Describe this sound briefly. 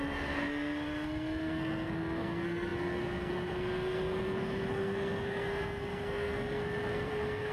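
Motorcycle engine running at speed, heard from on the bike, with steady wind and road noise.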